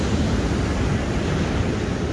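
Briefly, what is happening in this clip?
Ocean surf breaking and washing ashore, with wind buffeting the microphone.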